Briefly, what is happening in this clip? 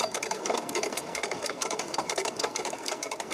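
Longline winch motor running steadily with a fast mechanical clatter as it winds in the fishing longline.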